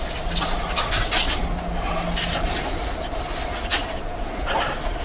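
Hands scraping and pressing gritty potting mix of peat moss and perlite into and around a plastic pot, a string of short, scratchy rustles.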